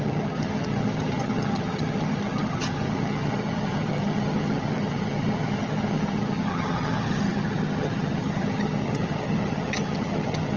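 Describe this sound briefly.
A steady low hum, with a few small sharp clicks and soft rustles as the plastic shell and circuit board of an opened computer mouse are handled.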